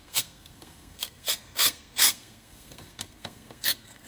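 Cordless impact driver tightening mounting screws in about ten short, sharp bursts, irregularly spaced.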